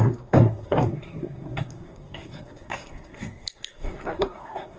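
A dog eating treats snapped up from a hand, with scattered sharp clicks and knocks.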